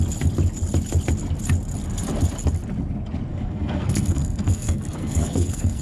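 Steady low rumble aboard a small fishing boat, with frequent small knocks and rattles on the deck.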